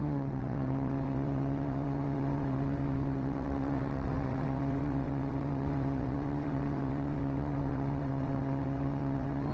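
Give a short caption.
Electric motor and propeller of a radio-controlled flying wing, heard from a camera mounted on the plane.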